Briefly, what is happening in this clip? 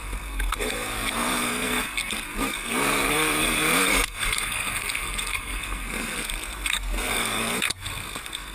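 Two-stroke KTM 300 XC-W dirt bike engine being ridden, its pitch rising and falling constantly as the throttle is worked on and off. Several sharp knocks and clatters from the bike come through the engine noise.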